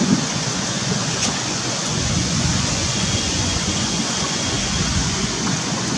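Steady rushing noise with irregular low rumbles, and a faint high thin tone held for a couple of seconds around the middle.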